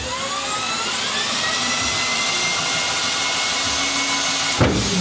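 Corded electric drill running, its motor whining up to speed over the first second or so and then holding a steady pitch, with one sharp knock about five seconds in.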